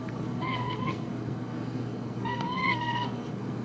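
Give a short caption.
A long-haired colorpoint cat giving soft, high chirping meows.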